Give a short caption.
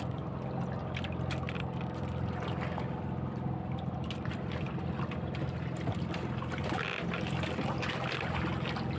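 Outrigger fishing banca's engine running steadily at trolling speed, a constant hum with water noise from the hull.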